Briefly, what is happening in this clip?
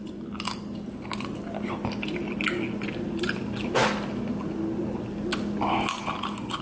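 King crab leg shell being bitten and cracked open with the teeth, with chewing in between: many short crunches and cracks.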